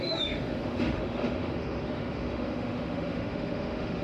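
Solaris Urbino 15 city bus engine running steadily, heard from inside the bus, with a few short high squeaks about half a second in.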